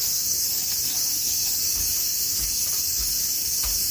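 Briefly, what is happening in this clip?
A steady high-pitched chorus of insects, with faint scattered ticks.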